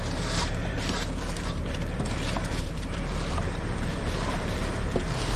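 Ready-mix concrete truck running steadily, its drum turning as wet concrete is discharged down the chute: a continuous mechanical rumble with a low steady hum.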